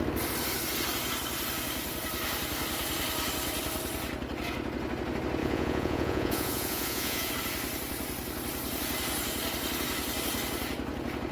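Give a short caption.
Homemade circular saw table driven by a stationary diesel engine, ripping trembesi (rain tree) wood.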